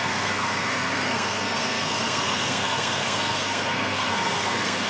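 Steady rushing noise of a gas-oxygen torch burning a fuel-rich flame on a crucible of melting silver and copper, together with an exhaust fan running.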